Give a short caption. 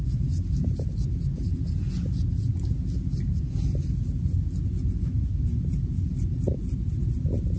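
Black plastic fine-tooth comb scratching through short, coily hair against a dry, flaky scalp with dandruff: a quick run of light, fine scratching strokes over a steady low hum.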